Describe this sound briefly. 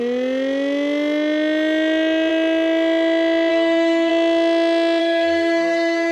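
3D-printed 1/10-scale Chrysler air raid siren model.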